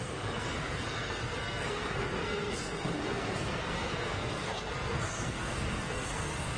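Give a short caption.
A long freight train of boxcars and container wagons rolling steadily past close by, its wheels running over the rails.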